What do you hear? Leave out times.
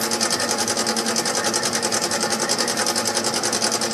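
Mini lathe running steadily while turning a Delrin bar with a carbide insert; its motor and gear train give an even whine with several fixed tones.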